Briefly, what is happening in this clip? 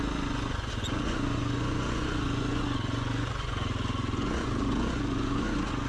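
Enduro dirt bike engine running at a fairly steady throttle.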